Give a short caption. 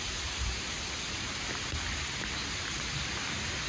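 Light rain falling on forest leaves: a soft, steady hiss with a few single drops ticking close by.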